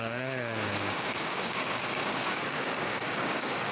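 Heavy rain pouring steadily onto flooded ground, with a man's voice trailing off in the first second.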